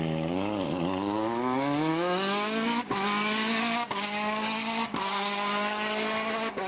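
Racing car engine revving, its pitch blipping up and down, then climbing and holding high at full revs, broken four times by short sharp cuts.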